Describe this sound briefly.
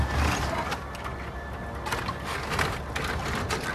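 Old wooden boards handled and set down on a wooden bench, making a scattering of separate knocks and scrapes of wood on wood.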